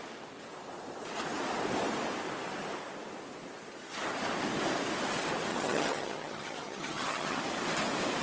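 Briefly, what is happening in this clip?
Sea waves breaking on a shore, one after another.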